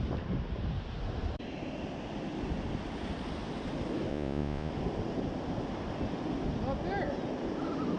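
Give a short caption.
Ocean surf washing in and breaking along the shore, with wind buffeting the microphone in a steady low rumble.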